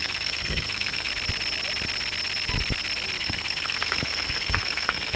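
Steady hiss and a fixed high whine from an old analogue camcorder recording, with low thumps now and then and a run of light clicks in the last two seconds.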